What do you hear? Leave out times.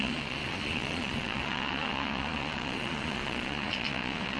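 Outdoor ambience.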